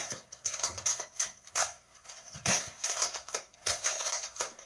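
Nerf toy blasters being primed and fired: a rapid, irregular run of sharp plastic clicks and snaps, a few of them much louder than the rest.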